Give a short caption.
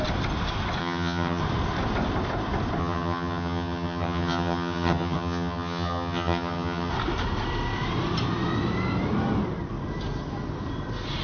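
New Way Sidewinder automated side-loader garbage truck working at the curb: the engine runs steadily while the hydraulic arm lifts a wheeled recycling cart, tips it into the hopper and sets it back down, with scattered clanks.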